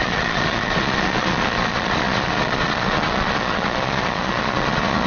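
Steady outdoor background noise with a low hum and a faint high whine, unchanging and without distinct events.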